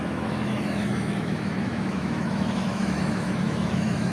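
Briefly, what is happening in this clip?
City road traffic: cars and motorcycles driving along the street, a steady mix of engine hum and tyre noise that grows louder as a stream of vehicles approaches.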